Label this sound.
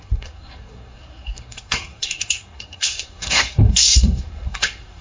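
ratchet wrench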